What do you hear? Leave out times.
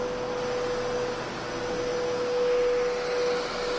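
Rug Doctor TruDeep carpet cleaner running, its suction motor giving a loud, steady whine over a rushing noise.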